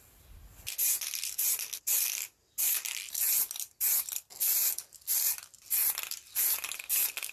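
Aerosol spray paint can spraying in a dozen or so short hissing bursts with brief pauses between them, starting about a second in.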